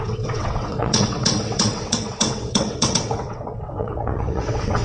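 Metal wire spider strainer knocking on the rim of a pot, about seven quick, sharp taps in a row, as boiled rice is lifted out of the water and shaken to drain.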